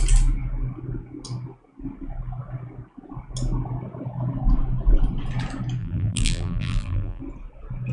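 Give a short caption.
Computer keyboard keys and mouse buttons clicking in scattered short runs, over a steady low electrical hum.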